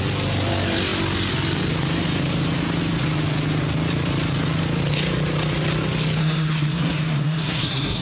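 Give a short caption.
Steady low engine hum with a slowly drifting pitch, like a motor vehicle running.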